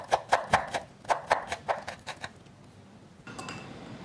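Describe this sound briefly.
Chef's knife rapidly mincing garlic on a wooden cutting board.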